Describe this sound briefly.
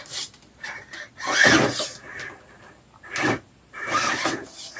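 RGT Bowler 1/10 RC crawler's electric motor and gears whining in short, irregular throttle bursts, with its tyres scraping and rubbing over wooden pallets as it climbs.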